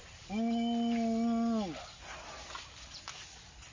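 Asian elephant calf calling: one loud, steady, pitched call lasting about a second and a half, dipping in pitch as it ends.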